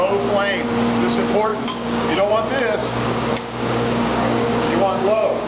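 A man talking, over a steady low hum.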